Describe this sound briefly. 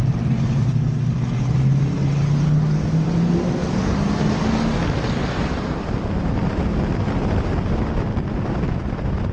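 Pure stock race car engine at racing speed, heard from a camera on its hood.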